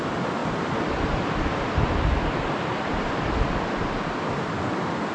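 Steady rushing noise of water and wind on the microphone as a kayak moves along a calm river, with a short splash-like burst at the very start and a few low bumps about one and a half seconds in.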